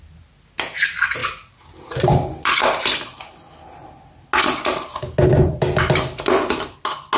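Metal teaspoon scraping thick yogurt out of a plastic tub and knocking it off into a plastic jug: a string of short scrapes, squelches and taps, busiest in the second half.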